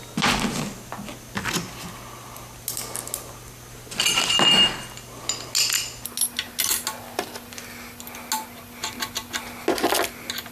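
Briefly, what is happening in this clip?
Ratchet socket wrench clicking in short runs, tightening lock nuts on the bolts that hold the aerator's plugger spoons.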